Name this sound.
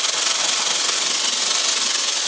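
stick blender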